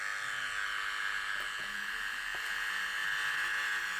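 Loud, steady electrical buzz from a speaker box's amplifier through its loudspeaker. The amplifier's audio input is not yet connected or grounded, and the stray pickup comes out as hum.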